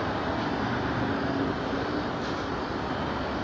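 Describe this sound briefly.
Steady background noise like distant traffic, with a few faint high-pitched tones and light clicks.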